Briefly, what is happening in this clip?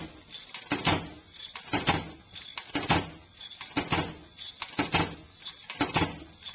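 Automated snapband machine running a production batch, feeding stainless steel strip and cutting it to length.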